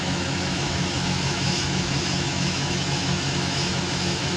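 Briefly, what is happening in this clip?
John Deere combine running steadily at working speed while its unloading auger empties shelled corn into a grain truck's box.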